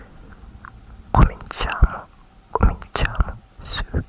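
Hands cupped over a Blue Yeti microphone's grille, rubbing and pressing on it close to the capsule. A run of short, loud rustling swishes starts about a second in.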